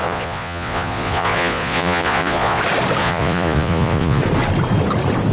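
Liquid splashing and churning in a stone tank as a man is forced into it and struggles, growing louder about a second in.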